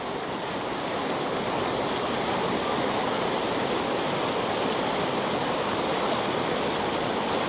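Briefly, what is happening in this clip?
Waterfall.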